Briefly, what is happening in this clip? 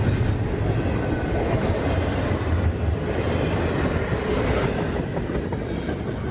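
Long intermodal freight train's cars rolling past, a steady rumble with wheels clacking over rail joints and a thin wheel squeal at times.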